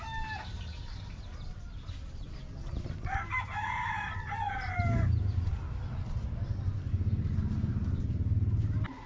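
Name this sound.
rooster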